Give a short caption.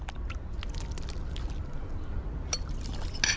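Red-clawed crab congee bubbling in a clay pot: a stream of small wet pops and ticks over a low hum.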